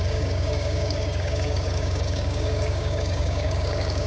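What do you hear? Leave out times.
A small boat motor running steadily, a constant hum under the noise of moving water.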